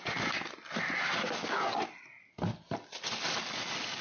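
Cardboard product box being opened and handled, rustling with a few sharp knocks, then a clear plastic bag crinkling as the wrapped stainless steel flask is drawn out of it.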